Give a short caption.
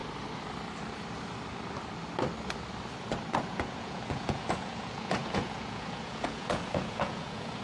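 Steady background hum with a few sharp knocks.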